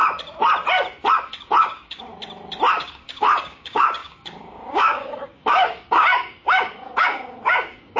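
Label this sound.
dog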